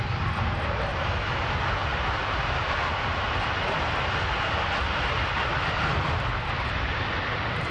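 F-35B Lightning II's single jet engine running at take-off power through a short take-off roll and lift-off, a loud, steady jet noise.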